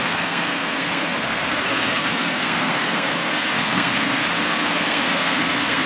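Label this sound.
sea waves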